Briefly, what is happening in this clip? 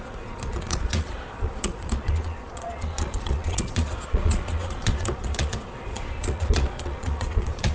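Quick, irregular key clicks from fast typing on a pink wireless keyboard with round keycaps, set straight on a wooden table without a noise-reduction pad. A low hum from the home heating runs underneath.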